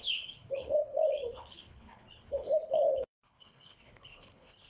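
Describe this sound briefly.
Cage birds calling.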